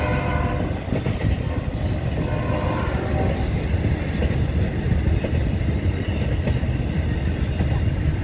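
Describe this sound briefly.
Florida East Coast Railway freight train.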